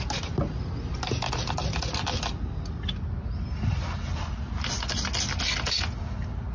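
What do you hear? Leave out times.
Trigger spray bottle pumped quickly in four bursts of rapid spritzes, spraying the truck's front suspension joints and coil spring to cure a squeak.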